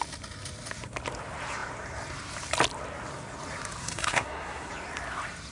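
Dry charcoal sand cement crumbled by hand into a tub of water: gritty crumbling and small splashes, with wet sand squished and swished by the hands. Two louder sharp crunches stand out, about two and a half seconds in and again about four seconds in.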